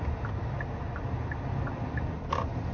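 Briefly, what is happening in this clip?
Cabin noise of a Hyundai Palisade on the move: a steady low rumble of tyres and drivetrain.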